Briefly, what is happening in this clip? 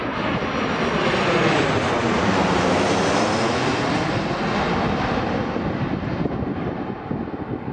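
Boeing 737-800 on final approach with gear down passing low overhead, its CFM56-7B turbofan engines and airframe making a steady jet roar.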